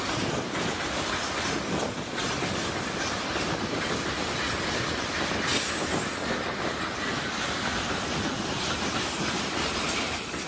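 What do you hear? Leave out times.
Rail tank cars of a freight train rolling past: the wheels make a steady rumble and clickety-clack over the rail joints.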